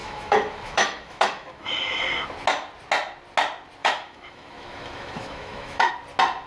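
Mallet blows on a metal part of a tractor engine: sharp knocks in three quick runs, three, then four, then three, about two a second. Between the first two runs there is a short ringing sound.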